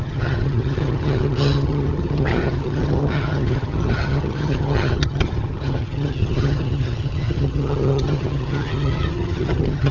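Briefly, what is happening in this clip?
Strong wind rumbling on the microphone, with scattered sharp clicks and rattles from the cyclocross bike running over a dry course.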